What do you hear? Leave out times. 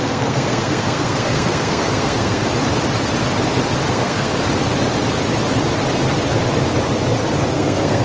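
Shallow rocky river rushing and splashing over boulders in small cascades, a steady full rush of whitewater with no let-up.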